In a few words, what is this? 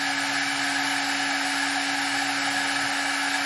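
CNC router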